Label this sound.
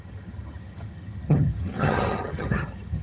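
breathing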